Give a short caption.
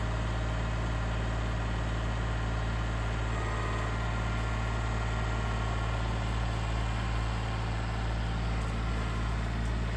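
Kubota L3901 compact tractor's three-cylinder diesel engine running steadily.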